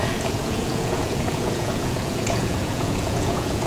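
Steady, even background hiss of outdoor ambience, with no distinct events.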